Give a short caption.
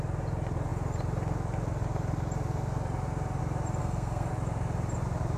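Small dump truck's engine running steadily under load as it climbs a concrete hill road carrying a mini excavator on its bed.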